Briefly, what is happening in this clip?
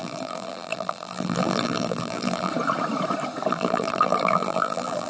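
Scuba diver breathing through a regulator underwater, about five slow breaths: each inhale a short sharp hiss, each exhale a longer rushing gurgle of bubbles.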